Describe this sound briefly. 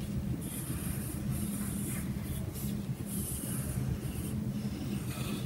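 Wooden pencil scratching faintly on paper in short, repeated strokes as it traces around letters to make outlined bubble letters, over a steady low hum.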